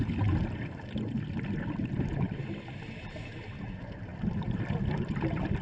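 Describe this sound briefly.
Scuba regulator breathing underwater.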